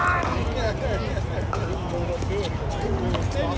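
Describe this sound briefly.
Pickleball paddles striking a hard plastic ball.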